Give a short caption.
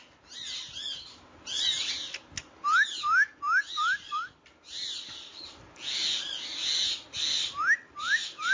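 Alexandrine parakeets calling.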